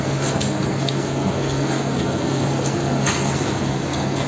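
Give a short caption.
Wet eating sounds: fingers squishing rice mixed with onion dal on a plate, and chewing, with a few faint soft clicks over a steady low hum.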